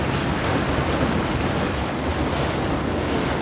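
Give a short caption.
A tour boat's motor running steadily under way, with water rushing along the hull and wind on the microphone.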